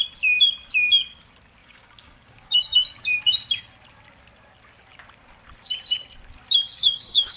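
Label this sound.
songbird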